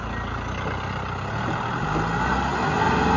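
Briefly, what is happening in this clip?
Jeep engine running while driving off-road.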